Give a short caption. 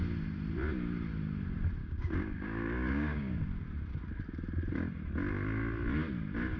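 Dirt bike engine revving up and down over and over with throttle and gear changes during an off-road race, with some clattering from the bike.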